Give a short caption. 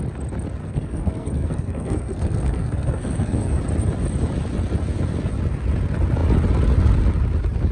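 Steady rumble of a car driving on a snowy highway: tyre and wind noise.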